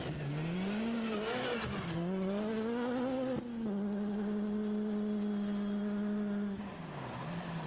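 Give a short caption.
Ford Fiesta rally car at full stage pace on gravel: the engine revs rise and fall through gear changes and corners.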